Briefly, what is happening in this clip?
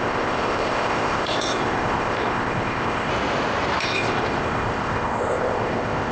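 Street traffic noise as cars drive past, with two short clinks.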